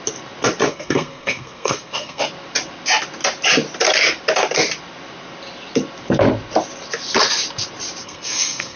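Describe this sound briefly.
Scissors snipping through paper in quick repeated cuts.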